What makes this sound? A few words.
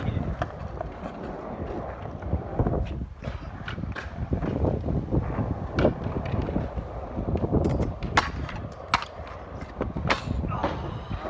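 skateboard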